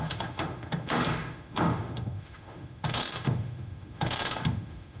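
Hand ratchet wrench tightening a nut a few more turns: short runs of metal clicking, about five strokes spaced roughly a second apart.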